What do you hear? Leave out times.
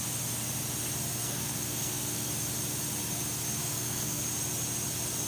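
Industrial thermoforming machine running.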